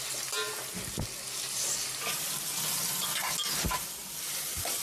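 Sliced onions frying in hot mustard oil with a steady sizzle, while a metal spatula stirs them, scraping and knocking against the metal pan several times.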